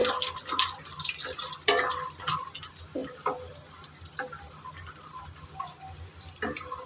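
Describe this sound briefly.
Peanuts frying in mustard oil in a steel kadhai: a steady faint sizzle.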